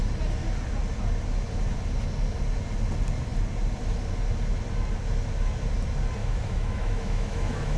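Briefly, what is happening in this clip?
City transit bus engine idling with a steady low rumble while the bus stands stuck in snow.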